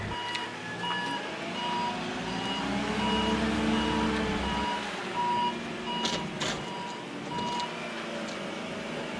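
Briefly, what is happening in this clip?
Forklift backing up with a load on its forks.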